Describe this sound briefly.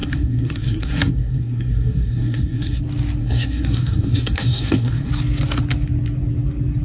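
Paper pages being handled and pressed while glue is applied: scattered crinkles and a few sharp clicks.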